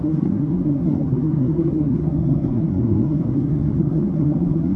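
Steady low rumble of a Boeing 767-300ER airliner's cabin in flight: engine and airflow noise heard from a window seat, unchanging throughout.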